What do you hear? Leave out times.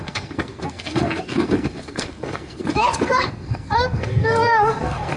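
Sharp knocks of a football being kicked and shoes scuffing on a gritty driveway.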